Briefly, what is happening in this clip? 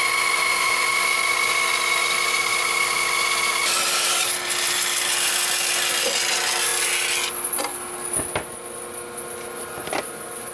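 Large Laguna bandsaw resawing a thick walnut slab into veneer: a steady hum with the noise of the blade cutting through the wood.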